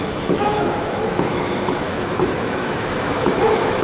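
Stylus writing on the glass of an interactive smart-board screen: a string of quiet, short scratching strokes as a word is written.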